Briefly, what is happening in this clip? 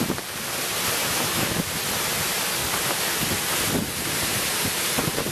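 Strong thunderstorm gust-front wind with driving rain, the gusts buffeting the microphone in rough, uneven blasts.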